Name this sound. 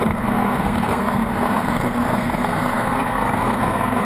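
boat engine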